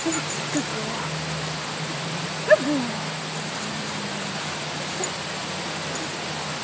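A German Shepherd dog giving a few short, high whines, the loudest one about two and a half seconds in.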